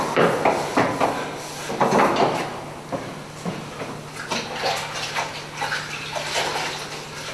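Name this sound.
sponge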